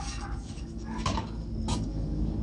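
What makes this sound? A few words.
pencil sharpener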